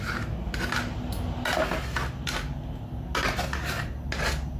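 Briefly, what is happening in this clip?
A spoon scraping and tapping against plastic dessert pots and a glass bowl, scooping out chocolate pudding: irregular clicks, knocks and scrapes.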